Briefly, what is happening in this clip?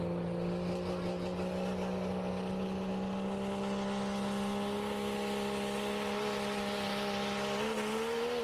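Diesel Dodge Ram 4x4 pickup engine at full throttle pulling a sled.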